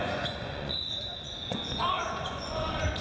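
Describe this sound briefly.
Volleyball rally in a large, echoing gym.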